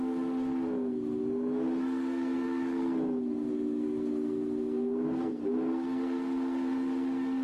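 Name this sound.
steam whistle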